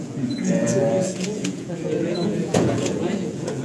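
People talking in the background, with a few sharp clicks and one louder knock about three quarters of the way through.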